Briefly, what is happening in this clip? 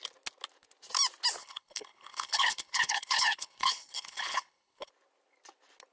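Repeated short squeaks of metal working on metal as a screwdriver takes apart a small pin-tumbler lock cylinder.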